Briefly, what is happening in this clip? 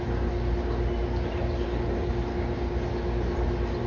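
Aquarium pump running: a steady hum with one constant tone over a low rumble and a faint watery hiss.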